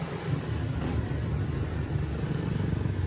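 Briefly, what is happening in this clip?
Off-road vehicle engine running.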